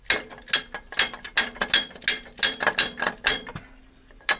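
Jacobs Rubber-Flex collet chuck on a metal lathe being tightened around a snowmobile drive clutch: a run of sharp metallic clicks, about two or three a second, each with a brief ringing note, then a single click near the end.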